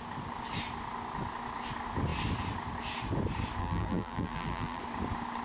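MAN A72 city bus's diesel engine idling at a stop with a steady hum. About four short hisses of air come from the bus in the middle, and wind buffets the microphone.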